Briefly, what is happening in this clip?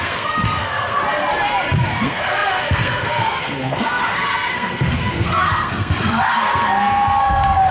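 Volleyballs being hit and thudding on the court floor, repeated irregularly, mixed with players' shouts and calls, echoing in a large sports hall.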